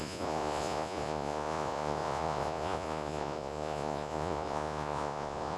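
A 700-size radio-controlled helicopter flying overhead, its rotor and engine noise mixed with steady wind rumble on the microphone in strong wind.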